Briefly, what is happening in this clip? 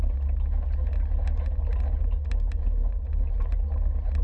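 Wind buffeting the microphone of a camera mounted on a machine riding down a rocky dirt trail, heard as a steady low rumble. Over it run constant rattles and clicks from rolling over loose rock and gravel.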